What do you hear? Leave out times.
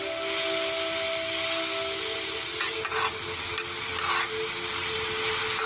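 Diced mushrooms and zucchini sizzling as they sauté in a pan.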